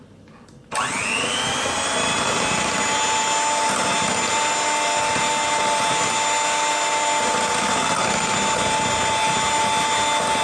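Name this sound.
hand mixer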